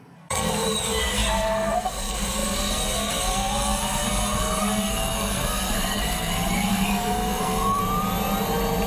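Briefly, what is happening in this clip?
Gas turbine engine of a turbine-powered motorcycle at full throttle on a speed run: it cuts in suddenly, its whine rises in several glides as the bike accelerates, holds a steady high pitch.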